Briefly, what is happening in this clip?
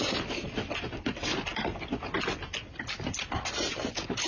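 Close-up mouth sounds of noodles being eaten: wet chewing and smacking throughout, with several long, loud slurps as mouthfuls of noodles are sucked in.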